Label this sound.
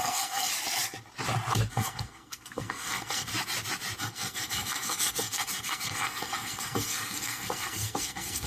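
dauber rubbing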